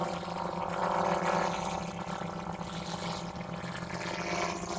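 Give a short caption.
DJI Phantom 3 Professional quadcopter's propellers and brushless motors buzzing close overhead, a steady hum of several pitches under a rush of air that swells and fades as the drone moves.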